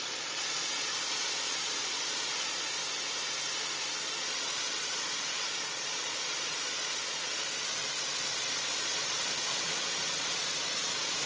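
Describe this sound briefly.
Pressure washer spraying a steady high-pressure jet of water onto a car's paintwork, rinsing off the soap, with the machine's motor humming steadily under the hiss of the spray. It comes on suddenly.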